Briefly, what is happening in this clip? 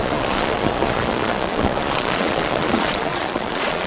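Whitewater rapids rushing and splashing around an inflatable kayak, with some wind on the microphone.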